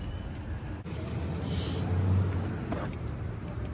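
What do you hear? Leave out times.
Steady low rumble of parking-lot ambience with distant traffic, with scattered light clicks and knocks from a BMX bike being handled and assembled.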